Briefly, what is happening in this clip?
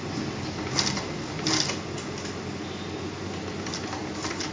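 Industrial flat-bed single-needle sewing machine running as it stitches cloth: a steady hum, with a few sharp clicks now and then.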